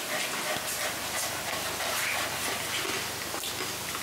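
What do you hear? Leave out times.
Young puppies moving about: an irregular patter of short soft clicks and scratches.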